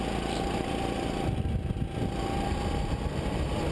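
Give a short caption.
Rental go-kart engine at speed, heard from onboard, its pitch rising and falling as the kart comes off the throttle for corners and accelerates out of them.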